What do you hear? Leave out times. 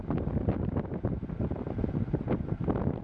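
Wind buffeting the microphone in irregular gusts, over a steady low rumble.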